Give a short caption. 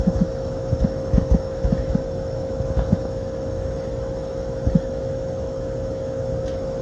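Soft, irregular taps of fingers typing on a phone's touchscreen, picked up through the phone's own microphone over a steady faint hum. The taps come thick and fast.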